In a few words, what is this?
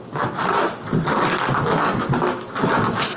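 dog paws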